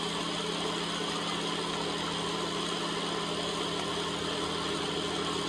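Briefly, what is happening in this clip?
Countertop blender running steadily with a constant motor hum, chopping pieces of cooked chicken to shred them.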